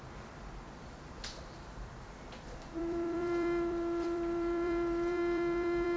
Poznan, Mateckiego street - window slit flute
recorder placed on a window sill. windows are closed but there is a small slit that lets in the outside sounds. Heavy traffic is already daunting at this time of a day. As well as unceasing landscape and gardening works in the neighborhood nearby. But the highlight of the recording is a sound that is similar to a wind instrument. It occurs only when the wind is strong and blows into western direction . You can also hear the cracks of my busted ankle. (sony d50)
Poznań, Poland, 13 April 2018, 07:06